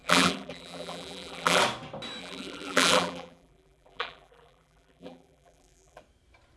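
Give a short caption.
Cordless drill driving screws into a sheet-metal blower housing to mount its capacitor.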